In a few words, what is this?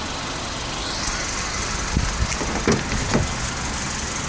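car door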